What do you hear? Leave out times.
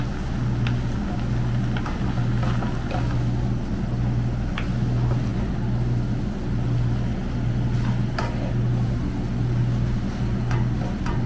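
Noodles and vegetables being stir-fried in a nonstick pan with wooden spatulas: a sizzle with scattered clicks and scrapes of the spatulas against the pan. Under it runs a low hum that pulses evenly and is the loudest thing heard.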